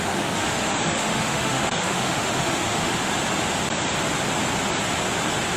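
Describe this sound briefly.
Steady rushing of a muddy, flood-swollen mountain river.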